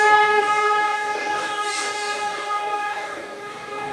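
A long, steady horn blast held on one pitch, loud at first and slowly fading. Faint scratches of a marker writing on a whiteboard are heard alongside.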